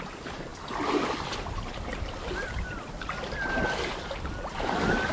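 Shallow creek water sloshing and splashing, with wind rumbling on the microphone. A few faint, short, high calls come from further off.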